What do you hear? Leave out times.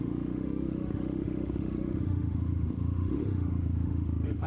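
Motorcycle engine running steadily under way at an even speed.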